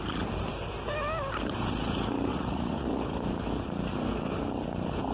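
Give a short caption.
A kitten purring faintly, close to the microphone, in slow even pulses.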